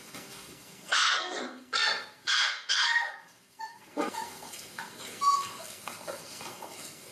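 Husky barking four times in quick succession, starting about a second in, followed by a few fainter, shorter calls.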